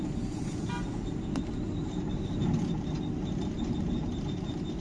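Steady low rumble inside the cabin of the Düsseldorf Airport SkyTrain, a suspended monorail, as it travels along its track. A brief high chirp about half a second in.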